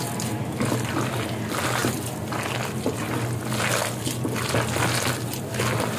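A hand squishing and kneading a thick, wet gram-flour batter with sliced potato, onion and spinach in a glass bowl: soft, irregular wet squelches, one every half second or so.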